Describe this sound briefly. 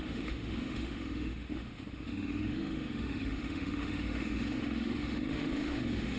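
KTM 990 Adventure's V-twin engine running at low speed, the throttle opening and closing as the bike climbs a loose rocky trail.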